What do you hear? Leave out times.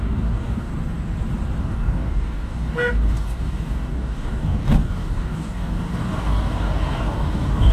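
City road traffic heard from a moving vehicle.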